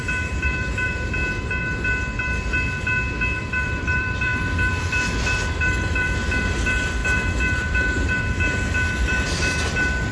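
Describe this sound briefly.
Freight train rolling past at a grade crossing: a steady rumble of wheels on rails.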